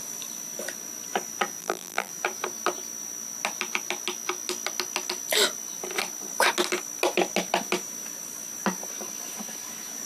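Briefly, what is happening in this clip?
Small plastic toys being handled and set down on a wooden tabletop.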